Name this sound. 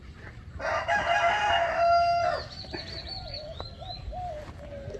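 rooster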